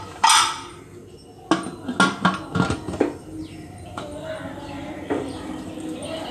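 A dog barks twice, loudly, near the start. Then comes a quick run of metal clinks and knocks as the lid of a pressure cooker is fitted and closed over the pot.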